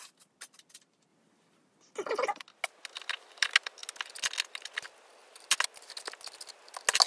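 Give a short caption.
Light clicks, taps and rattles of small antenna parts being handled and fitted together as the antenna's matching section is reassembled after a capacitor repair. The sounds come in irregular bursts with short pauses.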